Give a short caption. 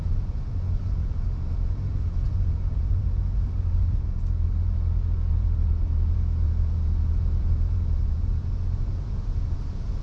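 Car driving along a country lane: a steady low rumble of engine and road noise.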